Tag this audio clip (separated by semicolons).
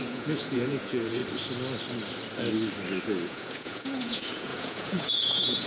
background-sound; general-noise; walkers; atmosphere; field-recording; soundscape; people-walking; coastal; atmos; nature; chat; birdsong; ambient; ambiance; ambience; birds